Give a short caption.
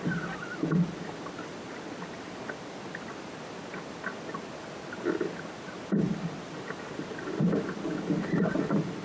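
Small waves slapping against a sailing dinghy's hull at irregular intervals.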